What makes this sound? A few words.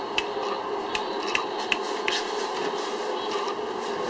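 clicks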